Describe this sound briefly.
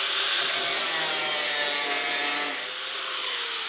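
Angle grinder with a thin cutting disc slicing through car body sheet steel: a loud, steady cutting screech over the motor's whine.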